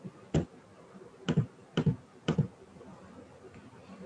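Four short, soft clicks: a single one about half a second in, then three doubled clicks about half a second apart, over faint room tone.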